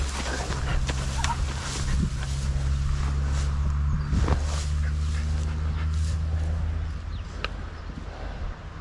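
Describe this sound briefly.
Footsteps through grass.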